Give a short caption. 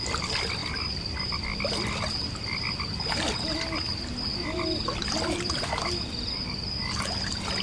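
Frogs croaking in short repeated series, over a steady high-pitched pulsing trill and scattered light clicks.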